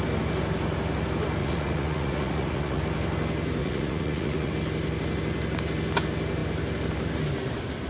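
A road vehicle's engine idling steadily with a low hum, which rises briefly and then cuts out near the end.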